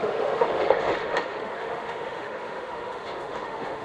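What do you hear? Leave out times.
Indian Railways passenger coaches rolling past close by, with a loud rumble and wheels clattering over the rail joints.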